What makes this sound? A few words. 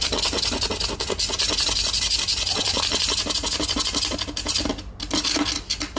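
paint scraping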